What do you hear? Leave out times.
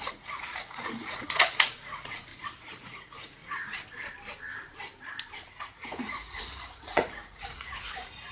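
Hand saw cutting through an elephant's tusk, a long run of short rasping strokes.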